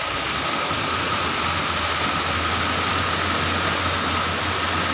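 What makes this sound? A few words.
excavator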